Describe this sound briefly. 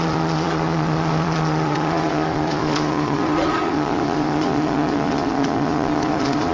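MAN articulated trolleybus heard from inside while running, its electric drive giving a steady whine made of several tones at once.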